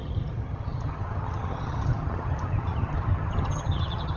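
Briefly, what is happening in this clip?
Outdoor ambience.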